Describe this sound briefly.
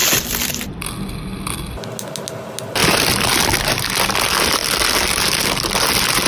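Silicone pop-it fidget toys being pressed, their bubbles popping in quick sharp clicks. These alternate with longer stretches of crinkling from a plastic mailer bag as the toys are handled.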